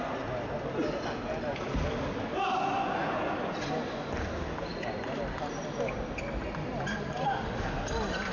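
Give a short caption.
Table tennis ball knocking sharply against paddles and the table, over the chatter of voices.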